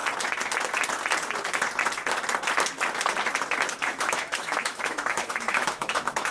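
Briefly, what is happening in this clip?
A small crowd clapping steadily in sustained applause, a standing ovation for a speech of thanks.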